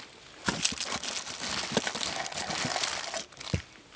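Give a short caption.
Clear plastic bags of small camping gear crinkling and rustling in irregular bursts as they are picked up and shifted about by hand.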